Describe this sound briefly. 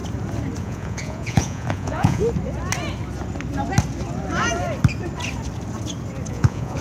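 Volleyball rally on an outdoor hard court: about nine sharp smacks of hands and arms striking the ball.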